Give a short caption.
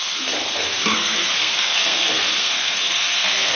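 Cubed potatoes, kohlrabi and peas sizzling steadily in hot oil in an aluminium kadai as they are stirred with a metal spatula, the spatula scraping and clattering against the pan.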